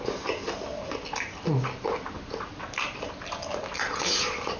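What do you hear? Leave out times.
Close-miked eating sounds: biting and chewing a large beef meatball (bakso) in spicy broth, with many short wet mouth clicks and a few louder slurps along the way.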